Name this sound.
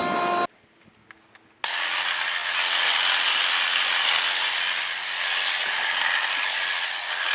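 hedge trimmer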